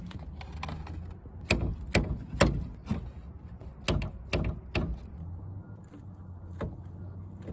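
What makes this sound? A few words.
car radiator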